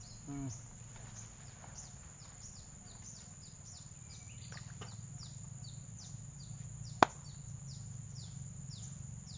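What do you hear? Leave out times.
Riverbank ambience.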